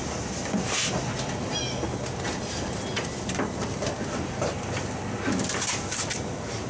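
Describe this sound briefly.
Scattered clicks and knocks of hand tools and plastic trim as a Chevy Suburban's front bumper and grille are unbolted and worked loose, with birds chirping in the background.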